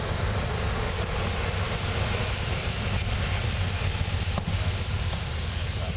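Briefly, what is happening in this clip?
Amtrak Horizon passenger coaches rolling slowly past, a steady rumble and rattle of steel wheels on the rails.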